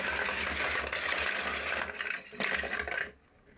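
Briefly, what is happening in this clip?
Small battery-powered electric motor and plastic gearing of a vintage Masters of the Universe Attak Trak toy running steadily, working again after its contacts and motor brushes were cleaned.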